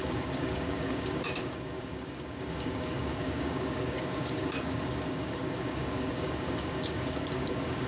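Pot of seafood porridge simmering on the stove under a steady hum, while a steel ladle stirs in the steel stockpot and knocks against it, two sharp clinks about one and four seconds in.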